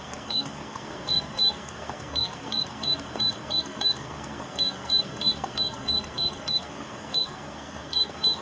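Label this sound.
diagnostic scanner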